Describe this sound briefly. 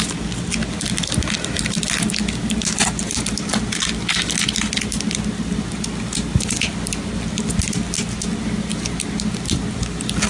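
Clear plastic bubble wrap crinkling and crackling in the fingers as a zip tie is worked through slits cut in it, in faint irregular clicks with a few louder crackles, over a steady low hum.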